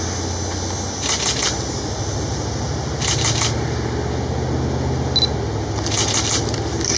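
Camera shutters firing in four short bursts of rapid clicks, several frames each, as photographers shoot in continuous mode.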